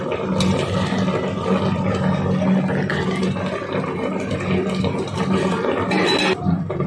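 Dal bubbling steadily in a steel pot on a gas burner as pieces of dough are dropped into it. About five and a half seconds in, a steel spoon clatters briefly and loudly against the pot.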